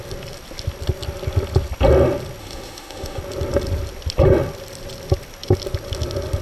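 Underwater sound picked up by an action camera in its waterproof housing: muffled water noise that swells into a brief rush about every two and a half seconds, over a faint steady hum and a few small clicks.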